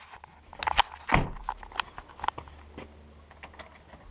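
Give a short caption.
Close handling noise of getting out of a Toyota Hilux ute: a run of knocks, scrapes and rattles from the door and cab as the camera is jostled.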